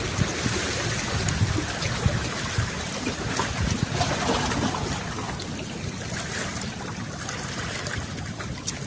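Sea water lapping and trickling against the rocks of a breakwater, with wind rumbling on the microphone in the first half and a few faint clicks.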